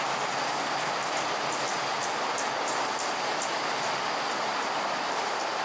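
Steady hum of distant road traffic, with a high insect buzz coming and going every couple of seconds and a run of faint quick ticks between about one and three and a half seconds in.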